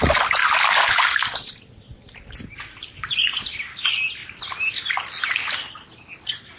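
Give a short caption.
Shallow muddy water splashing and sloshing in irregular bursts as someone wades and gropes through it with his hands for fish.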